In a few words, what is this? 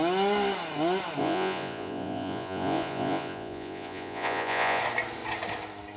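chainsaw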